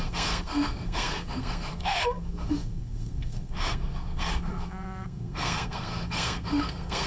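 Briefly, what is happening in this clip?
A gagged woman's panicked breathing.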